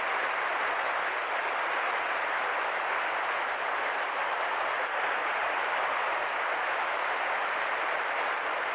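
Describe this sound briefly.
Steady rush of a mountain stream running over a rocky riffle, even and unbroken throughout.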